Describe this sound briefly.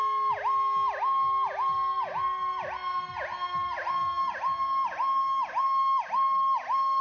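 Fire truck sirens: a loud, rapidly pulsing siren throughout.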